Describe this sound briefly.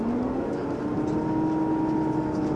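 Inside a Class 158 diesel multiple unit running at speed: a steady engine and transmission drone over wheel-on-rail rumble.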